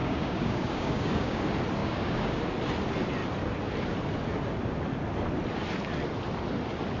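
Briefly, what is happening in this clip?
Whitewater rapids rushing around a kayak, heard from a camera on the boat, with wind buffeting the microphone.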